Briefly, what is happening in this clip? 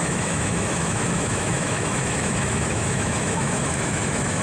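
Steady outdoor background hiss, high and even.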